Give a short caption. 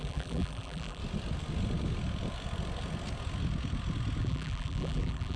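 Wind buffeting the microphone of a moving bicycle rider: a low, fluttering rumble that grows gradually louder.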